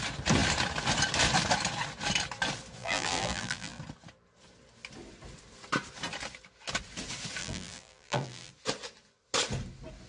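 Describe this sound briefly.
Plastic bags, paper and cardboard rustling and crinkling as gloved hands dig through rubbish, with small knocks of objects being moved, in irregular spells broken by brief pauses.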